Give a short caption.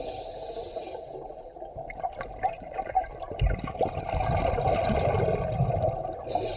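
A diver breathing underwater through a scuba regulator: a short hissing inhale.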